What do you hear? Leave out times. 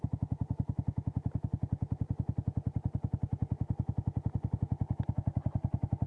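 Yamaha YZF-R125's 125 cc single-cylinder four-stroke engine idling steadily, an even pulsing exhaust note with no revving, and a few faint ticks here and there.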